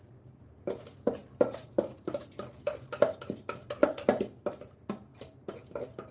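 A steel bowl knocking against the rim of a frying pan as rice is scraped and shaken out of it by hand: quick metallic knocks with a short ring, about three a second, starting about half a second in.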